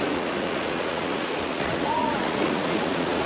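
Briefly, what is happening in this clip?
Small waves breaking and washing up a pebble shore.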